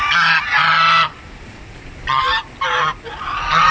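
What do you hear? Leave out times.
Domestic geese honking: a few faint calls.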